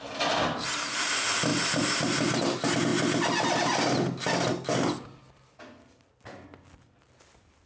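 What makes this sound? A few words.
drill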